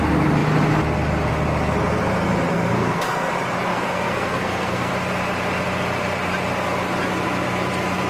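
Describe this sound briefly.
Case tractor's diesel engine running steadily while driving, heard from inside the cab.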